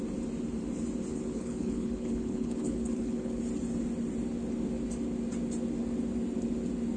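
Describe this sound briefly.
Jet airliner's engines running steadily at low power, heard from inside the cabin: an even rumble with a steady low hum and no spool-up, while the plane taxis onto the runway.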